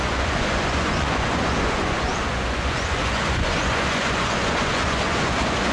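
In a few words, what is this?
ocean waves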